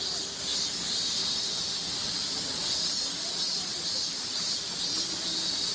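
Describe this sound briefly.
A chorus of cicadas singing: a steady, high-pitched buzz.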